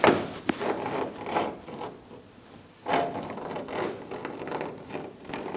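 Rubbing, scraping and rustling handling noises from a man working bent over a car's trunk lid while measuring its gap, with two sharp clicks near the start.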